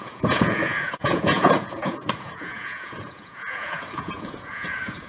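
People scuffling against a wooden shed wall: knocks, bumps and rustling for the first two seconds or so, then three drawn-out cries about a second apart.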